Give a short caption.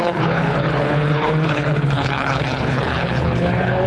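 Several Pure Stock four-cylinder dirt-track race cars lapping the oval together. Their engine notes overlap, each rising and falling in pitch as the cars accelerate down the straights and lift for the turns.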